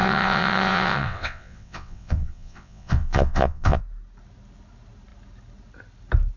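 Stick blender motor running steadily in thick soap batter, switched off about a second in and winding down. Then a series of sharp, loud knocks, several in quick succession around two and a half to three and a half seconds in and one more near the end.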